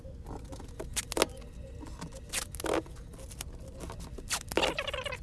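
Hands placing and adjusting a perspex sheet in a frame: scattered taps and clicks of plastic, and a longer scrape about four and a half seconds in.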